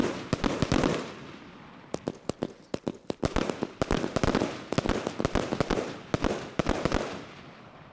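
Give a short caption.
A Zeus Fireworks Retribution compound, a 200-shot, 25 mm bore firework cake, firing shot after shot: sharp reports, each with a short fading tail. They come sometimes spaced and sometimes in fast runs.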